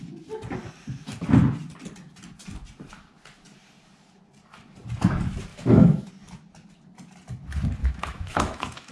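A fox terrier puppy playing around the furniture: three bursts of scrambling, thumping and low growly noises, the loudest about two-thirds of the way through, with a quiet stretch in the middle.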